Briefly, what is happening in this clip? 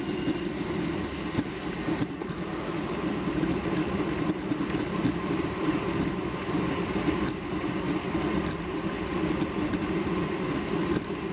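Steady vehicle noise, loud and unchanging, with its weight in the low-middle range.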